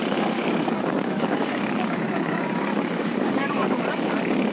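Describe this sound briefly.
Many motorcycles running together along a road, their engine noise steady.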